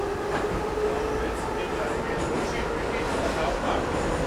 Soundscapes > Urban
Tbilisskoe Metro
A metro train in Tbilisi travelling several stations. Recorded by Zoom H1n from the inside of the car.
announcement, field-recording, Georgia, Georgian, metro, platform, rail, railway, railway-station, station, subway, Tbilisi, train, train-station, transport, tube, underground